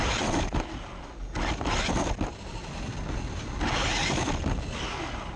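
Onboard sound of a Traxxas 1/16 Mini E-Revo RC truck driving on asphalt. There are three surges of motor, tyre and wind noise, about a second each, with sharp knocks from the chassis between them.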